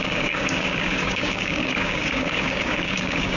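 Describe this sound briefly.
Coconut-milk stew bubbling at a steady boil in a stainless steel pan: a continuous hiss with many small, fine crackles.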